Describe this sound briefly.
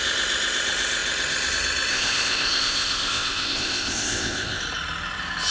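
1:16-scale radio-controlled Volvo A60H articulated hauler driving, its sound module playing a diesel truck engine over a steady high whine.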